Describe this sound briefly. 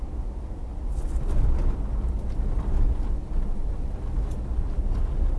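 A car driving along the road, heard from inside: a steady low rumble of engine and tyre noise that swells and eases a little.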